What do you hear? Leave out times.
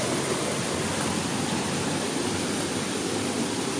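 Steady rushing noise, even and without distinct events.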